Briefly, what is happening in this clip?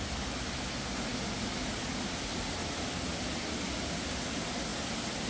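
Indoor artificial waterfall pouring, a steady loud rushing of falling water that grows gradually louder as it is approached.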